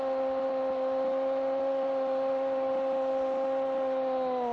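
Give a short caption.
Spanish-language football commentator's drawn-out goal call.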